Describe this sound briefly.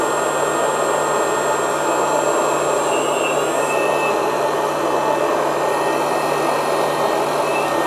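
1/12-scale RC hydraulic excavator (Hitachi ZX210 model) working its arm and bucket. Its electric hydraulic pump hums steadily, mixed with the simulated diesel engine from its sound unit.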